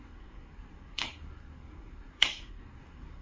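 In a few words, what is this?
snap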